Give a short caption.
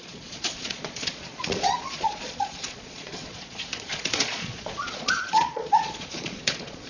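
A litter of Border Collie puppies, nearly four weeks old, whimpering and squeaking in many short, high yips scattered throughout, with paws scratching and rustling the newspaper on the pen floor.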